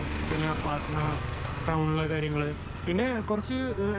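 A man talking, in phrases with short pauses, over a steady low hum.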